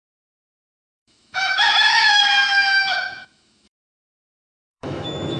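A rooster crowing once: a single long call of about two seconds. Near the end, the steady background hum of an elevator car begins.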